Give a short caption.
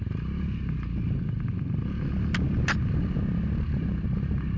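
Dirt bike engine at race pace, revving up and down continually through the throttle, with clatter and scraping from the bike over rough ground.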